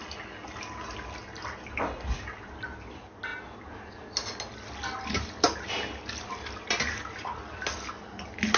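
Cold water poured from a metal tumbler over diced canned fruit in a stainless steel colander, splashing and draining through the holes as the fruit is rinsed of its syrup, with scattered light knocks and clicks.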